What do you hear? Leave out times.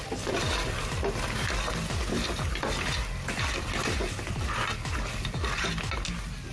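Wooden spoon stirring and scraping mutton against the side of an aluminium pressure cooker, in repeated short scrapes and clicks, over a low sizzle of the meat frying.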